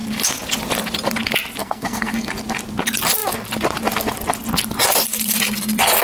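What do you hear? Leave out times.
Close-miked eating sounds: sucking and slurping at a cooked red shrimp's head and shell, with wet smacking clicks and chewing. Several longer slurps stand out.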